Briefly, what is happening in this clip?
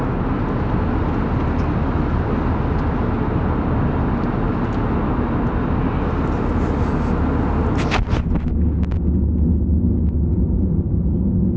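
Steady cabin noise inside an Airbus A320neo airliner: a constant rush of air with a low engine drone beneath.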